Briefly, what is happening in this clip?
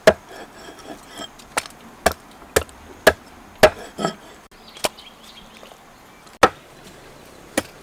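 A cleaver chopping raw frogs into pieces on a wooden chopping block.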